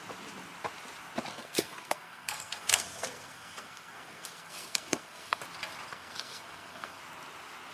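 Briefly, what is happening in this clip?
Light metallic clicks and clinks, scattered and irregular, as steel coil-spring electric fence gates are stretched across an opening and hooked up, with footsteps on soft dirt, over a steady outdoor hiss.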